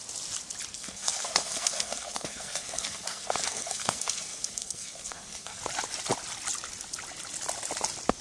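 Splashing steps through a shallow stream as a Jack Russell terrier and its walker wade across, over the water's steady trickle. A single sharp knock comes near the end.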